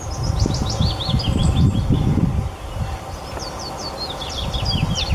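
A songbird singing two phrases of quick, high sliding notes, the first in the first half and the second near the end, over a low, irregular rumble.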